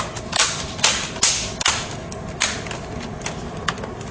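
Plastic laptop screen bezel clips snapping into place as the cover is pressed onto the display lid: a string of sharp clicks, about six in the first two and a half seconds, then a few fainter ones.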